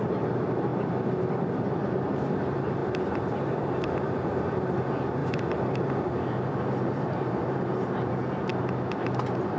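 Cabin noise of a Boeing 767-400ER taxiing with its engines near idle: a steady rumble and hum with one steady mid-pitched tone. A few light clicks come through over it.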